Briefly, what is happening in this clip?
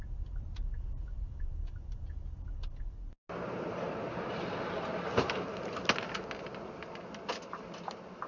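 Dashcam recording of a car's road and engine rumble heard from inside the cabin.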